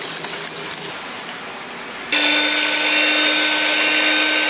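Electric hand mixer whipping egg whites in a glass bowl: a steady motor whine that starts suddenly about halfway in and is the loudest thing heard. Before it comes a softer stretch of clicking and swishing as the egg-yolk batter is mixed.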